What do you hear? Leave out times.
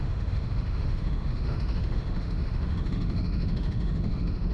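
Heavy railway locomotive running steadily: a loud, constant low drone with a steady hum.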